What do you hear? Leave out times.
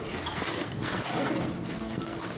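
Expansion zipper on an Eagle Creek Load Hauler ripstop duffel being pulled open in a series of short, irregular pulls, with the fabric rustling as the bag is handled.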